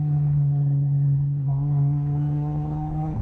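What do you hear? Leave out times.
Car engine and road rumble heard from inside the cabin as the car is driven through winding bends, the engine's pitch rising and falling with the throttle.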